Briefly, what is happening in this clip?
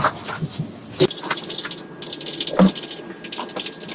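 Thin lettu batter sizzling and crackling in a hot non-stick frying pan, a steady run of small irregular pops.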